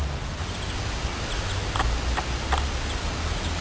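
Scale model of a twin-cylinder ELLWE 2FB two-stroke diesel engine running slowly, a light regular ticking of about three beats a second over a low rumble; the ticks become clear about halfway in.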